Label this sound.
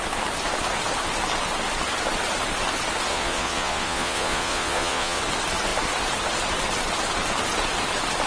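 rain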